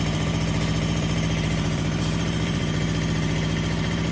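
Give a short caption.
SPT299 spider crane's engine running steadily while lifting a glass panel on its vacuum lifter.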